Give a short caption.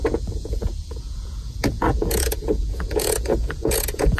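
A T45 Torx seatbelt anchor bolt being turned out of the rear pillar with a hand tool.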